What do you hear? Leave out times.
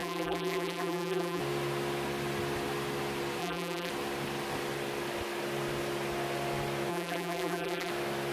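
Steady hum of a running household machine, with several low, constant tones.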